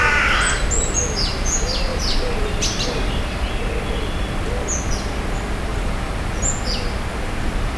Soundscapes > Urban
250725 09h26 Albi Jardins Du Palais - Facing West OKM1
Subject : Albi Jardins Du Palais West side facing west. Date YMD : 2025 July 25 Location : Albi 81000 Tarn Occitanie France. Soundman OKM1 Binaural in ear microphones. Weather : Light grey sky (with small pockets of light). A few breezes About 16°c Processing : Trimmed and normalised in Audacity.